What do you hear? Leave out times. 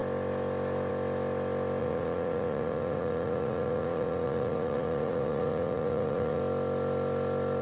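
MultiPro DCC-075/10 OW 3/4 HP electric air compressor running steadily as it fills its tank.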